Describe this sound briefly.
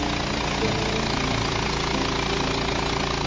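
Engine of a Woodland Mills portable sawmill running steadily.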